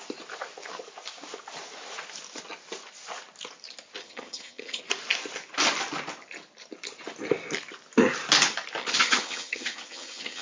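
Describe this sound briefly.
Close-up eating sounds of jumbo instant ramen noodles being slurped and chewed, with many short wet clicks and smacks.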